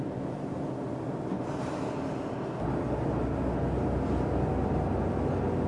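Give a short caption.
Inside a KiHa 110 series diesel railcar: running noise of the train.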